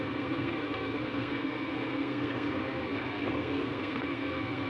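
Pot of fettuccine at a rolling boil, the water bubbling and foaming steadily as the pasta is turned with a slotted spoon. A thin steady high tone runs underneath.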